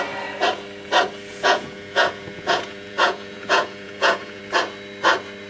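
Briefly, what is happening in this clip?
Steam exhaust chuffs from an HO-scale Pennsylvania Railroad 0-6-0 switcher's sound decoder, played through its small onboard speaker.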